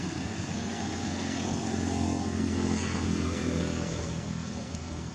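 A motor engine drones steadily, swelling to its loudest about halfway through and then fading, like a vehicle passing by.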